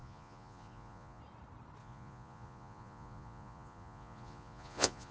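Golf iron striking at impact: one sharp crack about five seconds in, after a few seconds of faint background.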